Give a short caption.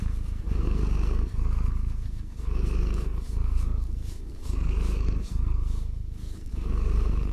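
Domestic cat purring steadily close to the microphone.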